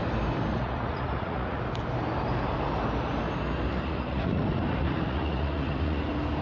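Diesel freight locomotive engine running with a steady low drone over the rumble of a freight train.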